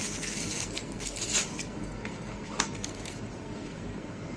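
Aluminium foil crinkling and rustling as a foil-wrapped food parcel is handled, with a few sharp crackles between about one and three seconds in.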